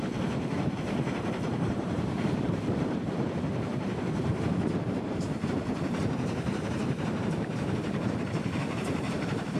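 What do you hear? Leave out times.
Steam-hauled passenger train running along the line: a steady rumble and rattle of wheels on the rails.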